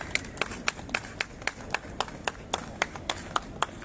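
Spectators clapping steadily, about four sharp claps a second.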